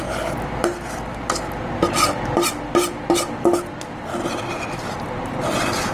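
A metal utensil scraping and knocking a moist Oreo-crumb and margarine crust mixture out of a stainless steel mixing bowl into a glass baking dish: a string of sharp knocks, several with a short metallic ring, giving way to softer scraping over the last couple of seconds.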